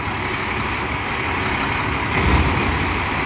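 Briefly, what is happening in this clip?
Mack MRU garbage truck with a Heil front-loader body running, its engine driving the hydraulics that lift trash carts on the front arms over the cab into the hopper and lower them again.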